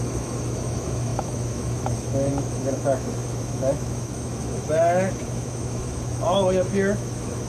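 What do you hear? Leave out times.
A steady, high-pitched chorus of insects, crickets or similar, runs without a break over a low steady hum.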